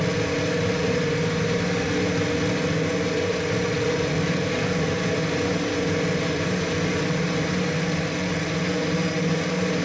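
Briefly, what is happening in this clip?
X8 coaxial octocopter's electric motors and propellers running steadily in flight, heard from on board. It is a dense, even whine of several held tones over propeller hiss, with no change in pitch.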